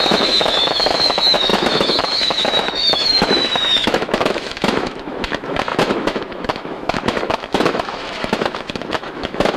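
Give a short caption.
Multi-shot consumer firework cakes going off in a dense barrage of reports with a high wavering whistle over them.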